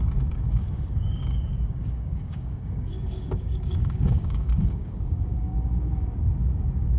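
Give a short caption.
Low, steady rumble of a car's engine and tyres heard from inside the cabin as it drives slowly.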